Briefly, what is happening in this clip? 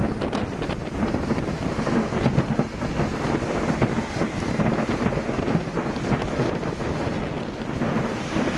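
Fireworks going off along a harbour breakwater: a dense run of bangs and crackles with wind buffeting the microphone.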